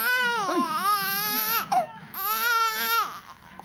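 An 18-day-old newborn baby crying: two long, wavering wails, the second coming after a short breath about two seconds in.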